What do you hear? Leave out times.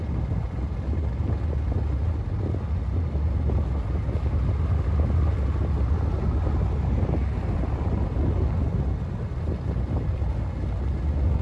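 Wind buffeting the microphone over a steady low rumble of a moving vehicle travelling along a brick-paved road.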